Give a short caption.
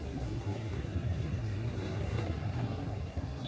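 City street traffic heard from a moving motorbike: short vehicle-horn toots come several times over a steady rumble of engines.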